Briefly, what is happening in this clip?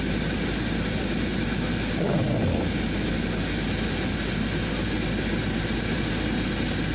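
Steady engine and road noise heard inside a car driving on a snow-covered road.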